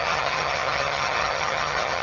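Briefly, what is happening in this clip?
Sound-equipped model diesel locomotives playing recorded diesel engine running sound through small onboard speakers: a steady mechanical drone with a constant high tone and little deep bass.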